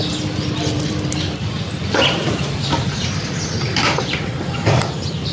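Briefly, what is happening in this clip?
Outdoor ambience with many scattered sharp clicks and short chirps.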